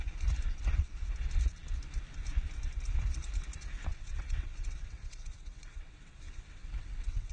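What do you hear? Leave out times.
Wind buffeting the microphone over the rattling and knocking of a vehicle coasting fast down a rough dirt track, with irregular bumps and jolts from the uneven ground.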